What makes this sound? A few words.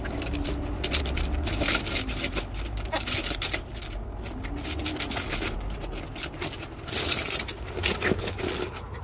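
handling noise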